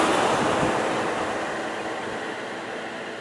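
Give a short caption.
Road vehicle passing close by.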